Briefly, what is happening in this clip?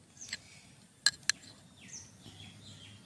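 Steel spoon clinking and scraping against a glass bowl and plate a few times while serving tamarind pickle.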